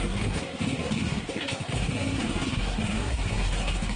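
Honda TMX 125 Alpha's single-cylinder four-stroke engine running, a steady run of rapid firing pulses.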